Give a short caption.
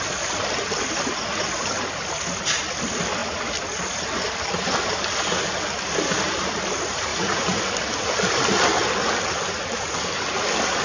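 The Rapti river flowing past the bank with a steady rushing sound.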